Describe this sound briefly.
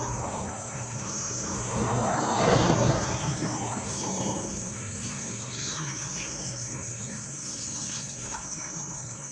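Steady high-pitched drone of insects.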